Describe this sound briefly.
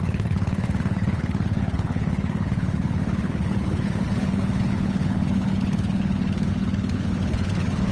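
Several racing ride-on lawn mower engines idling together in a steady low drone.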